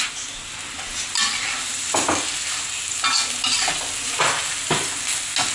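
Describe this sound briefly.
Oyster mushrooms, egg and tomato sizzling in a wok while a metal spatula stirs them, with frequent sharp clacks and scrapes of the spatula against the pan.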